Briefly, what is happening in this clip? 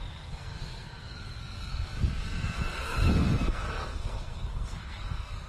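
Brushless electric motor and drivetrain of a 1/8-scale RC short-course truck whining as it accelerates hard, the pitch rising again and again over several runs.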